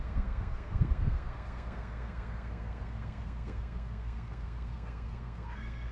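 A few low thumps in the first second and a half over a steady background hum, then a cat starts to meow just at the end.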